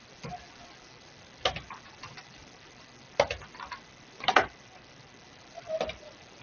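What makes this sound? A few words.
keyboard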